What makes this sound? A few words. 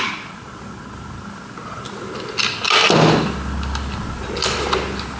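movie camera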